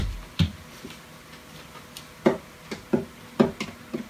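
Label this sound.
clicks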